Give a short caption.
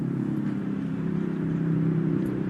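A motor vehicle's engine running steadily with a low hum, growing slowly louder.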